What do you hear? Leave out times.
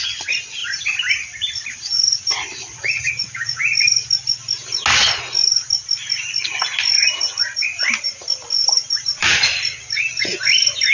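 Axe chopping firewood.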